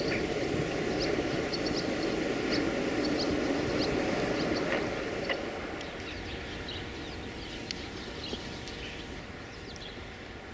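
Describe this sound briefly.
Freight train of tank wagons rolling along the rails, a steady low rumble that slowly fades away. Small birds chirp repeatedly over it, and a few sharp clicks stand out.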